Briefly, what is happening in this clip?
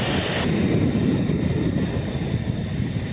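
F-16 fighter jet's engine running at taxi power: a steady high whine over a low rumble.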